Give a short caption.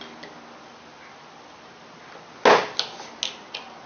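Small plastic model-kit parts (a Ratio signal kit's lever pieces) being cut and snapped from the sprue with a hobby knife.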